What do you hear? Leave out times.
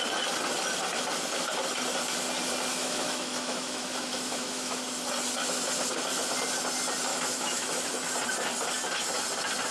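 Hidromek 140 crawler excavator running and moving on a steep slope.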